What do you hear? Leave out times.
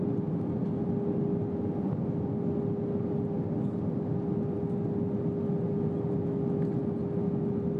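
Airbus A320 cabin noise on final descent: a steady roar of engines and airflow with a constant droning tone over it.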